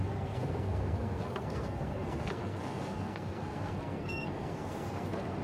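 Sailboat under power: the auxiliary engine running with a steady low hum beneath wind and water noise, with a few light clicks in the middle.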